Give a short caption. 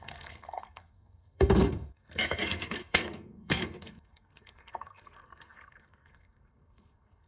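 A few loud sharp knocks.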